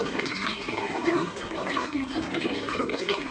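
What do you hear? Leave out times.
Bathroom sink tap running into the basin.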